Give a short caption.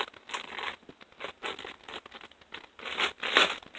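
Clear plastic wrapping crinkling and rustling as it is pulled open and off an object by hand, in irregular crackles.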